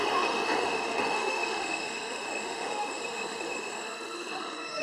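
R160B subway train rolling in alongside the platform and slowing, its wheels and running gear rumbling under a steady high-pitched tone. The noise eases slightly as the train slows.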